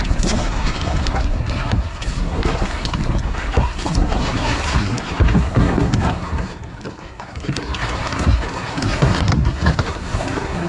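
Wind buffeting the microphone of a kayak-mounted camera, with water sloshing and splashing from paddle strokes on a sea kayak.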